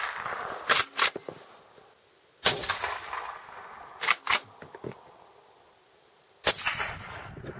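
Rifle shots from a Blaser hunting rifle fired over a chronograph, two about four seconds apart, each with a long echoing tail. About a second and a half after each shot come two short, sharp clicks.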